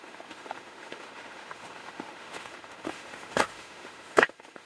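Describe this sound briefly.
Axe splitting firewood rounds on a chopping stump.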